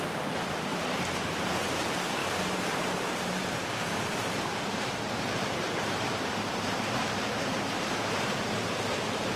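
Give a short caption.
Cobia center-console boat with twin Yamaha outboards running through the inlet: a steady rush of wake and spray with a low engine drone underneath.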